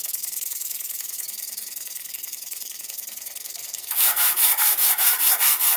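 Hand sanding on the steel head of a butcher's hatchet: sandpaper on a block rubbed fast back and forth, a steady hiss. About four seconds in, this gives way to louder, slower strokes, about four a second, of a part being rubbed over a flat sheet of sandpaper.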